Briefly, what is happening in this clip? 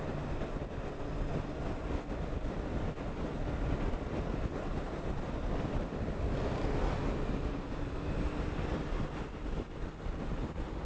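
Heavy wind noise on the rider's helmet microphone while riding a motorcycle, with the engine's faint tone underneath, rising and falling in pitch.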